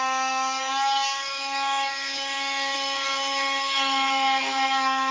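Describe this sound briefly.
Parkside 20V cordless oscillating multitool running with a steady, high buzzing hum, its blade cutting notches into a pine board.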